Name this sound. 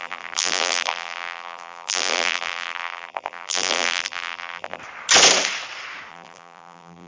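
rifle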